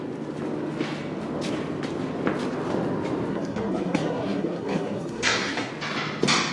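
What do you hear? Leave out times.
Loud machinery noise.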